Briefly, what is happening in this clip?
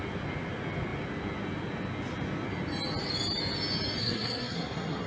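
Francilien (Z50000) electric multiple unit rolling slowly into a platform and braking to a stop.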